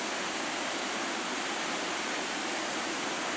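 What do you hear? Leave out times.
Cohoes Falls on the Mohawk River at flood stage.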